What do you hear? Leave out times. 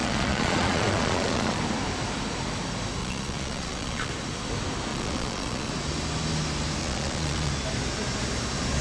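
City street traffic with cars passing at low speed.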